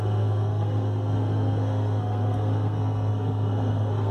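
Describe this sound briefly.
Airliner cabin noise during the climb just after takeoff: engines at climb power and rushing air make a steady drone with a strong low hum.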